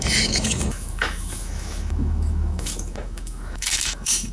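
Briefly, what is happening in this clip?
Items being packed by hand into a woven tote bag: soft rustling of fabric pouches and bag lining, with scattered sharp taps and clicks as objects are set down and handled.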